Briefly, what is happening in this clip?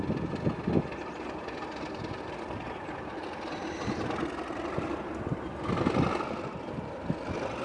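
Class 37 diesel locomotive's English Electric engine running steadily as it approaches at the head of a train, growing louder as it nears, with a few knocks along the way.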